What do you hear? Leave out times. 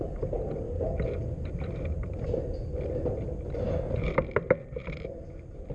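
Footsteps and rustling gear of an airsoft player moving through a building and onto metal stairs, with scattered sharp clicks and knocks.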